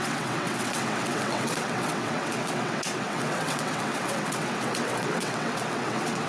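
Fish broth boiling hard in a small pan over a gas burner: a steady bubbling hiss with scattered pops, and one sharp click about three seconds in.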